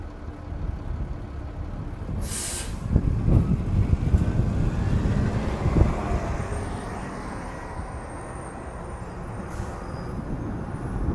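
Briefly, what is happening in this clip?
City diesel buses and traffic running at the curb.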